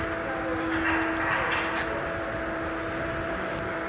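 A steady machine hum, with a few short rushes of noise about a second in and a sharp click near the end.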